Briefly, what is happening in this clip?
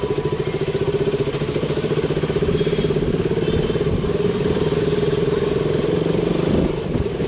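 Motorcycle engine running steadily at low speed in stop-and-go traffic, heard from the rider's position, with short honks of other vehicles' horns now and then.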